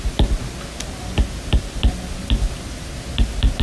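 Stylus tip tapping and clicking on a tablet's glass screen while handwriting numbers: a faint, irregular string of sharp clicks, bunched closer together about three seconds in.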